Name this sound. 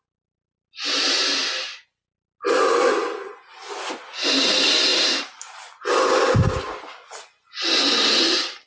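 breathing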